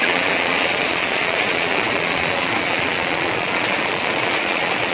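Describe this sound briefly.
Heavy rain falling steadily, a dense even hiss.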